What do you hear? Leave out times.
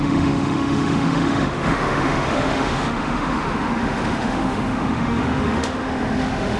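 Single-decker diesel buses and other road traffic passing close by, engines running over tyre and road noise.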